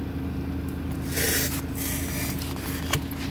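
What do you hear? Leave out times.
Car engine idling, a steady low hum heard from inside the cabin.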